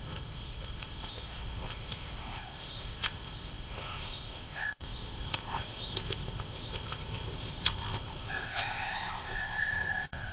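A rooster crows once near the end, a long pitched call lasting nearly two seconds that cuts off abruptly. A few sharp clicks come before it.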